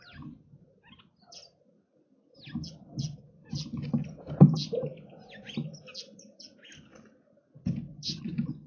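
Birds chirping in short, high calls scattered throughout, over low knocks and thuds in two spells, about two to five seconds in and again near the end; the sharpest knock comes about four seconds in.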